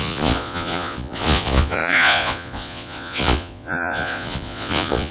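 Shoes and slippers being pulled off and set down on a doormat and wooden floor: a few soft thumps and scuffs, with heavy breathing from the person bending over about one and a half seconds in.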